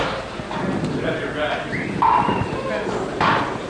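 Indistinct background voices, with a few short sharp knocks.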